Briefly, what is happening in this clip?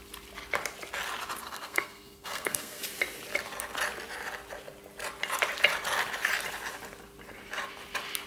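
A Ferodo Racing brake pad being worked by hand into a brake caliper. The steel backing and the pad's spring clip scrape and click against the caliper body, with irregular small metallic clicks and rubbing throughout. A faint steady hum sits underneath.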